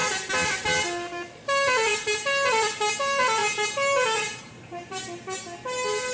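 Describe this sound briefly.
Tour bus telolet (basuri) multi-tone horn playing a tune of stepping notes.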